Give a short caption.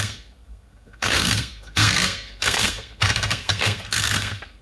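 A sheet of paper being fed into an Olivetti M20 typewriter.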